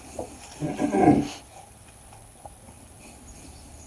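A brief low vocal sound about a second in, lasting about half a second.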